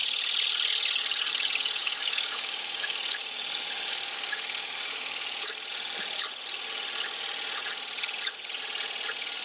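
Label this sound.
wood lathe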